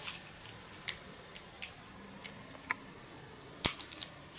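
Scattered light clicks and crackles from a cellophane-wrapped plastic tray being handled. The sharpest click comes a little under four seconds in, and the cellophane starts crinkling more densely near the end.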